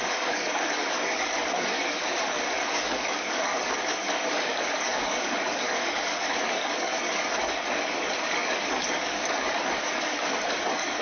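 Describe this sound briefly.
AEG 640 front-loading washing machine in its main wash, the drum turning the wet load with a steady sloshing, swishing noise and faint ticks.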